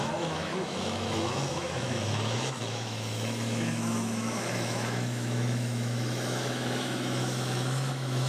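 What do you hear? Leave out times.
International Harvester turbocharged diesel farm tractor engine at full throttle pulling a weight-transfer sled.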